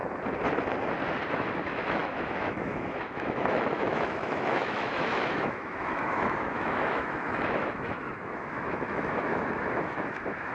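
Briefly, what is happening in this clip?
Steady rushing wind noise on a bicycle-mounted camera's microphone while riding along a path, with road traffic running underneath.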